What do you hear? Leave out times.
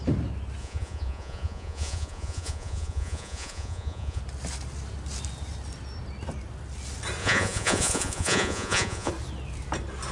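Scattered knocks and short scrapes of boards and scrap being handled.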